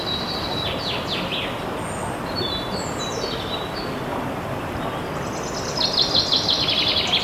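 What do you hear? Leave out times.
A bird sings short, high trilled phrases again and again over the steady rush of a waterfall.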